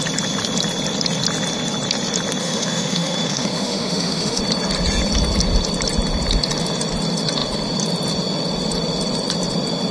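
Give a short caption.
Hot oil sizzling and bubbling steadily as battered tofu croquettes deep-fry in a small aluminium camping pot. Now and then metal tongs click against the pot.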